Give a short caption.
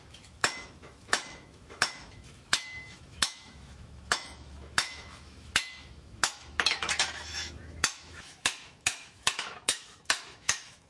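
Hammer blows on steel from a tractor's disc plough, held on a cylindrical steel anvil.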